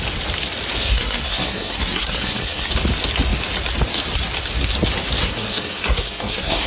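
Heavy rain mixed with hail falling on a paved road: a dense steady hiss broken by many sharp separate hits, with a low rumble underneath.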